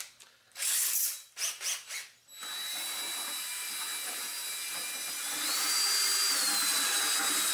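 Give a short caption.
Rustling and knocking as a packet is emptied into a plastic bucket.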